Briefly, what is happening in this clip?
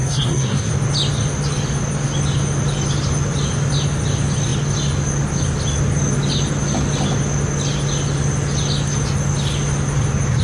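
Steady high-pitched insect drone.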